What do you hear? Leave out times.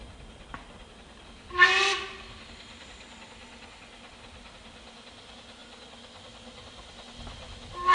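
Narrow-gauge Double Fairlie steam locomotive sounding its whistle on one steady pitch.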